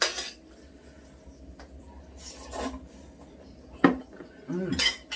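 Eating sounds: chopsticks clicking against bowls as jjajang instant noodles are lifted and eaten, with a few sharp clicks, the sharpest about three and a half seconds in.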